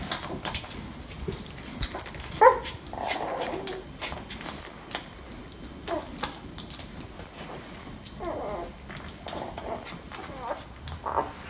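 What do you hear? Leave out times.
Two-day-old Fila Brasileiro puppies nursing: faint wet sucking clicks throughout, with short high squeaks and whimpers scattered through.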